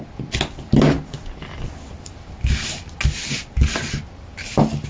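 Hands working white cardstock and tape on a table. There are two sharp clicks in the first second, the second the loudest, then three short papery swishes about two to four seconds in, and a soft click near the end.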